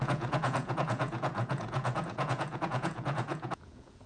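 Hand-cranked yarn ball winder turned fast, its mechanism giving a rapid, even clicking rattle as it winds yarn. The rattle stops abruptly near the end.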